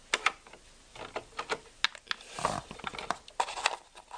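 Small plastic pet figurines hopped by hand along a wooden floor: a run of irregular light clicks and taps, with a duller bump a little past the middle.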